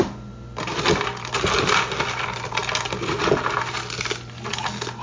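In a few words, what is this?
crushed chips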